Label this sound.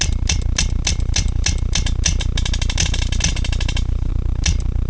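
paintball marker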